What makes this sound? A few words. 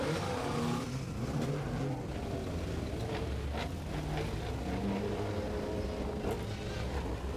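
race car engine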